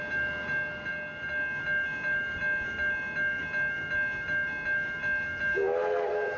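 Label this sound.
steam train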